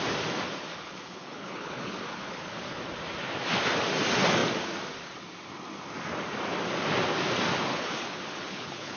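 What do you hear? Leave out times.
Surf.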